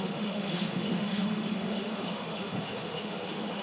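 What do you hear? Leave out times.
Small birds chirping and calling: many short, high-pitched chirps.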